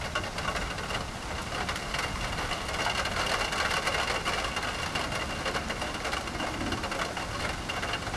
Early Morning Storm, Houston, Texas - Early Morning Storm
A bit of thunder and raindrops falling on a metal awning over our front porch.
Sony PCM D50